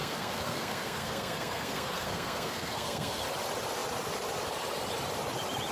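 Water spilling over a low rocky weir, a steady even rush.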